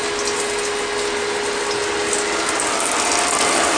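Breaded meat cutlets frying in hot oil in a frying pan: a steady sizzle under a steady hum. The sizzle grows louder and crackles more near the end as another breaded cutlet is laid into the oil.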